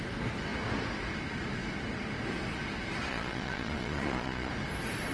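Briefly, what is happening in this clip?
Freight train passing at close range: a continuous heavy rumble of wagons over the rails, with a faint high, steady wheel squeal.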